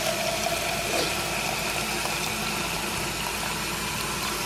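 Water running from a kitchen tap into a plastic cup of oats, a steady stream that cuts off abruptly near the end.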